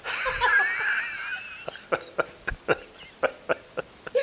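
Laughter: a high, wavering laugh over about the first second and a half, then a man chuckling in short breathy bursts.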